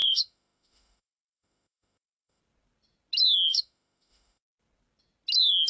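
Caged European goldfinch calling: three short, identical calls of about half a second each, the second about three seconds after the first and the third two seconds after that. Each is a downward-sliding whistled note followed by a quick second note.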